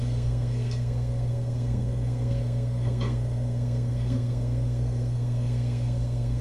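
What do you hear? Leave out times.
Steady low hum of a small-room recording.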